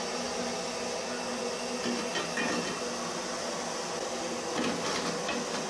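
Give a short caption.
Metal idli plates clanking as they are stacked into an idli steamer.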